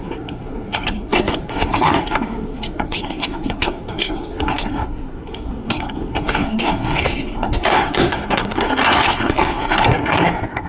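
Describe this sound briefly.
Hands unpacking and handling fishing lures and their plastic packaging: a run of irregular clicks, taps and crinkles.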